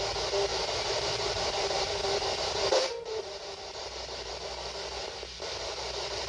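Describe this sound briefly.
Spirit box, a radio sweeping through stations, giving out a steady hiss of static.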